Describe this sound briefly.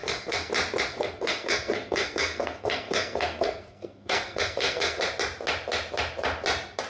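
Kitchen knife slicing a red onion into thin strips on a wooden cutting board.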